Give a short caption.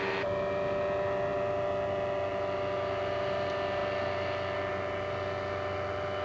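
Gyrocopter engine and propeller running at high power.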